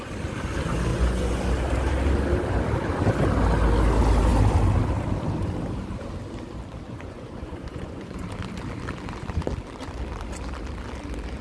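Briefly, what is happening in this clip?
Rainy street ambience: a steady wet hiss, with vehicle tyres swishing along the wet road.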